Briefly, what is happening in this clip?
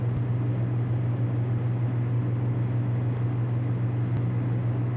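A steady low hum with a fainter hiss above it, slowly growing louder over the whole stretch.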